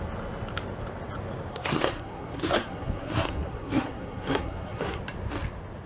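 Close-up crunching of a Doritos tortilla chip being bitten and chewed: a sharp crack about half a second in, then a steady run of crisp crunches about every half second from about one and a half seconds in.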